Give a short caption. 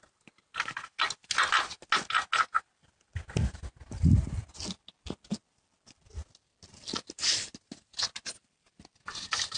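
Handling sounds from a gloved hand working among wiring connectors and hoses in a car's engine bay.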